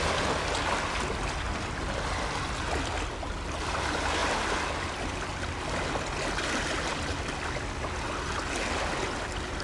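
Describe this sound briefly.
Steady rushing of wind and choppy river water, swelling now and then, over a low rumble of wind on the microphone.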